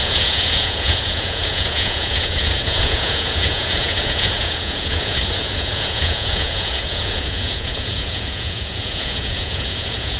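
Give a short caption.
Motor scooter riding along at road speed: steady wind rush and low buffeting on the camera's microphone over the scooter's small engine and tyre noise. It grows gradually a little quieter.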